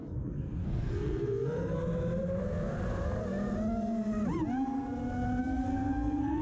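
FPV racing quadcopter's brushless motors and propellers whining in flight, the pitch rising and falling with the throttle. It climbs over the first few seconds, dips sharply and recovers about halfway through, then rises again near the end.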